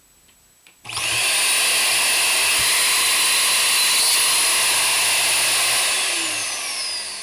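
A 1400-watt backpack vacuum cleaner motor switched on bare, starting abruptly about half a second in and running loud with a high whine and rushing air. Near the end it winds down, its pitch falling as it spins to a stop.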